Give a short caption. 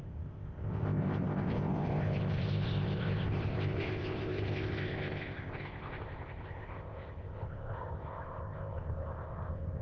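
WWII piston-engined fighters passing along the runway at high power, one after another.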